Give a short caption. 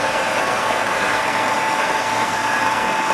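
Steady hum of an idling engine with a constant high whine over it.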